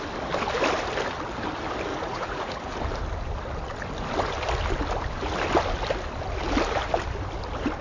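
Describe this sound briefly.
Aquarium water gurgling and trickling steadily.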